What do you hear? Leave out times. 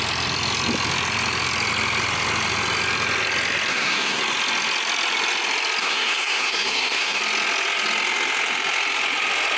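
Diesel tractors running under load with PTO-driven rotavators (rotary tillers) churning soil, a steady gear clatter over the engine hum.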